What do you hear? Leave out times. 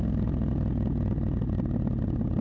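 Triumph Scrambler 1200 XC's 1200 cc parallel-twin engine running under way, its note rising and falling several times as the throttle is opened and closed.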